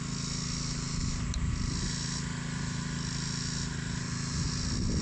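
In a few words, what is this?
insects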